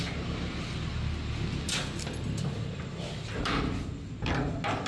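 Blue steel workshop gate being pushed open: sharp metal clanks and rattles about one and a half seconds in and several more near the end, over a steady low engine hum.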